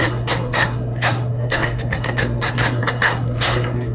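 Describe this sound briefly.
Scissors cutting along a sheet of lined notebook paper, trimming off the hole-punched margin: paper rustles as it is handled.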